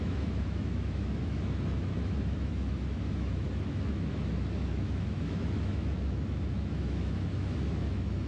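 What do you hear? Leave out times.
Harbour ferry under way: its engines give a steady deep drone over the rushing of the churning wake, with wind noise on the microphone.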